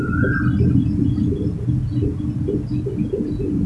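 Marker squeaking on a whiteboard as words are written, one short squeak near the start, over a low steady hum.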